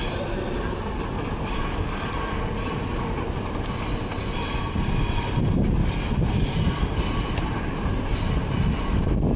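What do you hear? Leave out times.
Southern Class 455 electric multiple unit running across pointwork, a steady rumble of wheels on rails with faint high squeals from the wheels on the curves.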